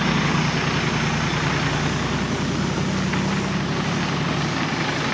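Four-wheel-drive engines running in a steady low drone as the vehicles drive slowly past at close range on a dirt track, over a constant hiss.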